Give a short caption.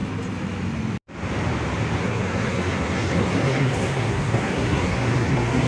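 Street traffic passing close by: heavy diesel trucks and motorcycles driving past.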